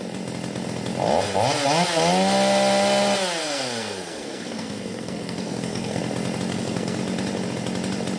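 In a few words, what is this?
chainsaw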